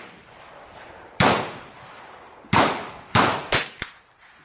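Gunshots on an outdoor firing range: six sharp reports at irregular intervals, each with a short ringing tail, some less than half a second apart, too close together for one bolt-action rifle, so several guns are firing.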